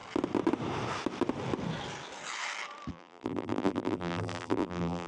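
Aerial fireworks bursting in a dense run of rapid crackles and pops. A single deep boom comes about three seconds in, then another crackling barrage.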